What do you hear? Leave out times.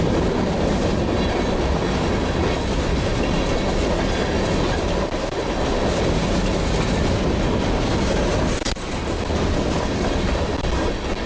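A freight train of covered hopper cars rolling past, a steady loud rumble with the wheels clacking over the rail joints.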